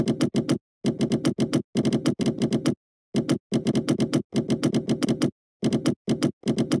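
Typing on a computer keyboard: quick runs of keystrokes, each run lasting up to about a second, broken by short pauses.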